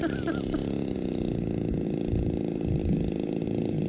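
Stinger 26cc gas engine of a model Beechcraft Staggerwing biplane idling steadily on the ground, a low drone whose pitch drifts slightly.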